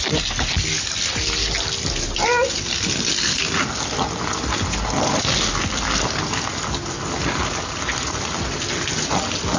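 Water from a garden hose spraying onto a rain suit and splattering off it in a steady hiss. A few sharp splashes come near the start.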